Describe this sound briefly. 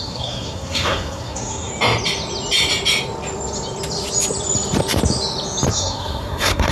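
Small birds chirping and twittering over a steady outdoor background hiss, with a few sharp clicks scattered through it.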